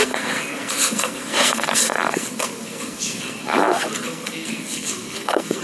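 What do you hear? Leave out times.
A puppy scampering in circles on carpet: scattered light scuffs, scrabbles and rustles of paws.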